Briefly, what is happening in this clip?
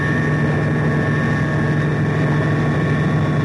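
Steady drone of a tandem-rotor helicopter's engine and rotors, with a constant whine on top.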